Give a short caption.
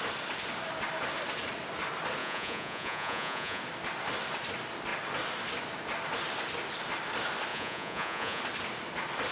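Multi-head wire mesh welding machine running: a loud, steady mechanical clatter of many knocks as the welding heads cycle.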